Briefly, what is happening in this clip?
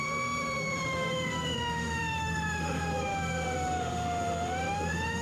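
Fire truck's siren wailing.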